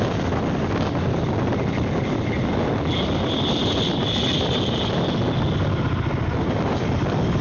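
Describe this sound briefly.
Steady loud vehicle rumble with wind buffeting the microphone, as if riding through road traffic.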